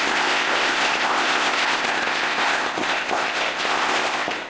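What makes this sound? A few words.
firecrackers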